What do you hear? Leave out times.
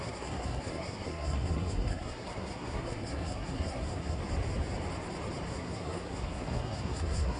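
Sea surf washing steadily onto the shore, with gusts of wind buffeting the microphone.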